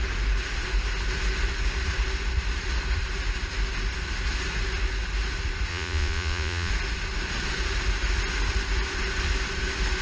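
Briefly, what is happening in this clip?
Steady wind buffeting on a microphone mounted on the hood of a moving car, over the car's constant road and engine hum.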